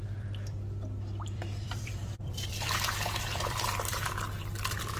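Hot chicken broth with carrots poured from a pot into an enamelled pot, splashing and gurgling for about three seconds from halfway through. A steady low hum runs underneath.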